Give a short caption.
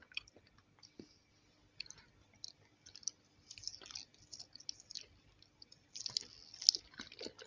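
A person chewing soft gummy jelly candies.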